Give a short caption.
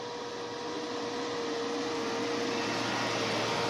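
Deutz-Fahr tractor engine working, its pitch rising and falling.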